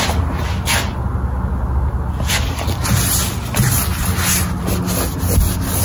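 Soft, irregular rubbing strokes of wet sandpaper by hand over glazing putty on a fiberglass car hood, with two light knocks, one a little past the middle and one near the end.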